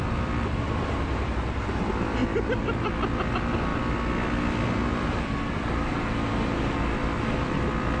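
Honda CRF250L dual-sport motorcycle cruising at steady road speed, its engine drone mixed with heavy wind noise on the microphone.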